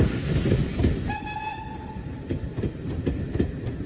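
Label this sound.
steam train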